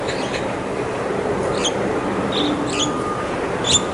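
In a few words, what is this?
bird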